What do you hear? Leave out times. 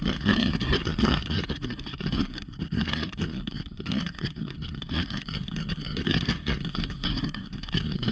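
Low, fluttering wind buffeting and rolling noise on a camera mounted on a moving bicycle being pulled along at speed.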